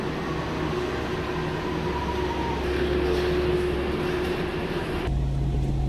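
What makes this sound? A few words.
vehicle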